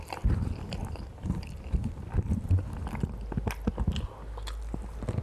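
A person chewing and biting food close to the microphone, in irregular wet smacks and clicks.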